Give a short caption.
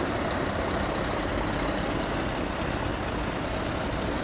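Scania heavy tractor units, one an R580 V8, pulling away and driving past, their engines revving up as they go through the gears.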